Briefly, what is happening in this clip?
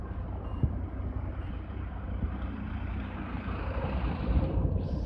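KD60 diesel locomotive pulling a freight train away from a standstill, its engine giving a steady low rumble.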